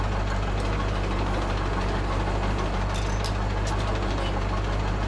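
Truck crane's engine idling steadily, a constant low drone, with a few light clicks about two and a half to three and a half seconds in.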